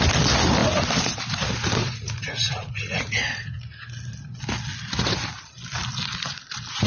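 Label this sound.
plant rustling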